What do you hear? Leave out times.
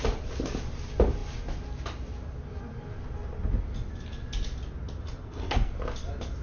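Trading card boxes and packs being handled on a table: scattered light clicks, taps and rustles of cardboard and plastic wrapping.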